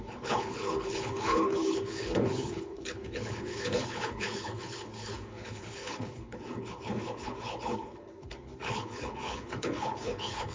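Grill Floss, a metal grill-cleaning tool, is rasped back and forth along a single steel rod of a dirty grill grate in repeated scraping strokes. The tool cleans one rail at a time.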